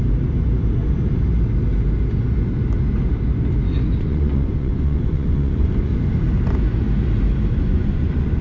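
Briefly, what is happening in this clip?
Airliner cabin noise heard from a window seat through final approach and landing.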